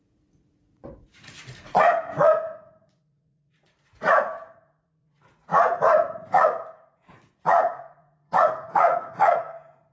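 Pembroke Welsh corgi barking repeatedly. There are about ten barks in quick clusters of two or three, starting about one and a half seconds in.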